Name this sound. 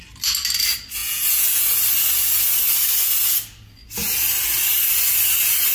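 spray can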